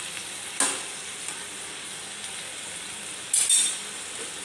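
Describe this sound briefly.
Steel spoon stirring diced bottle gourd in a stainless steel pan, sharp scrapes and clinks of the spoon against the pan over a steady frying sizzle.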